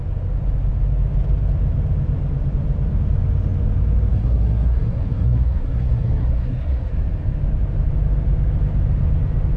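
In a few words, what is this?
truck engine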